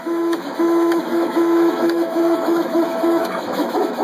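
MakerBot Replicator 5th generation 3D printer's stepper motors whining in a run of short tones of the same pitch, about two to three a second, as the print head moves back and forth laying down the first raft layer. The pattern turns more irregular near the end.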